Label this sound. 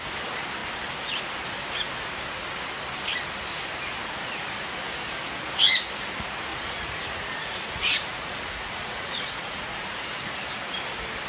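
parakeet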